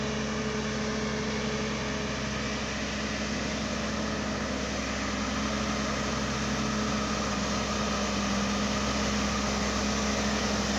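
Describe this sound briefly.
Heavy diesel truck engines running steadily under load as a big-rig recovery truck hauls a loaded truck up a steep hill on a chain. The drone grows slightly louder as the trucks approach, and its pitch steps up a little late on.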